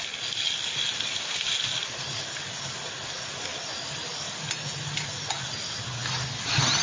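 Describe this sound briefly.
Small gasoline engine, primed with fuel poured into the spark-plug hole, firing and running loudly.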